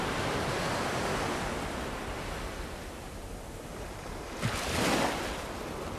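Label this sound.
waves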